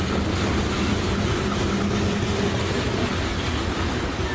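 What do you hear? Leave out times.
Canadian Pacific coal train's cars rolling steadily past: steel wheels rumbling on the rails with a constant clickety-clack over the track joints.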